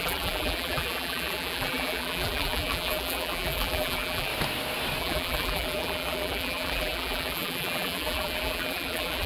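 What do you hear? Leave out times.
Shark Navigator upright vacuum cleaner running on a hard floor, a steady motor whine with a constant tone, with scattered brief crackles of debris being sucked up.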